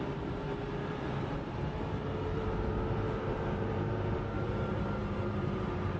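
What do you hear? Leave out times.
A highly tuned sports car engine at full-throttle acceleration, heard from inside the cabin. Its pitch climbs slowly again and again as it pulls through the high gears, over steady wind and road noise.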